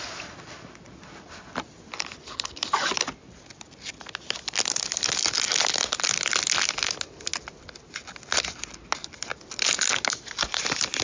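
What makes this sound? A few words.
booster pack wrapper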